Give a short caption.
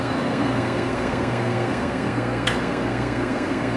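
Bullard Dynatrol 46-inch CNC vertical boring mill running under power.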